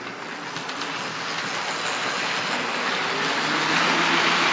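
HO scale model locomotive running on the track, a whirring of its electric motor and wheels that grows steadily louder over the first few seconds as the throttle is turned up, then holds steady.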